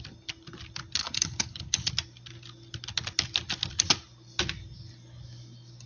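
Typing on a computer keyboard: a quick, irregular run of key clicks that stops about five seconds in.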